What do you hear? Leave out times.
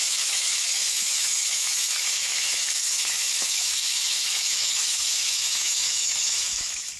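Rohu fish pieces frying in hot oil in a pan.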